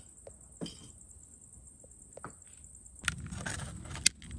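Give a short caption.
Light clinks and knocks, as of kitchenware being handled.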